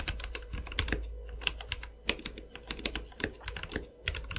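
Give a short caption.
Fast, steady typing on a mechanical keyboard fitted with XDA-profile Coral Sea keycaps, at about 80 words a minute. It is a continuous run of key clacks with a few short pauses.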